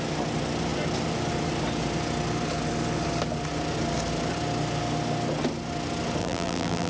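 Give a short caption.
Small gas engine of an Eastonmade 12-22 wood splitter running steadily at a constant speed, with wood cracking now and then as logs are split on its six-way wedge.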